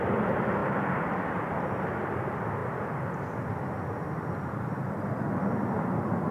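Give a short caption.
Panavia Tornado jet, with its twin RB199 turbofan engines, passing low and close.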